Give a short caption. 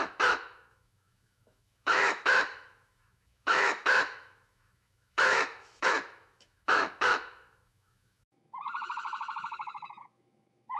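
Raven calling.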